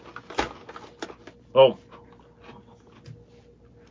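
A few sharp crackles and clicks in the first second or so: a bag of Dot's pretzels rustling as it is set down on a table, and a hard pretzel crunching as it is chewed.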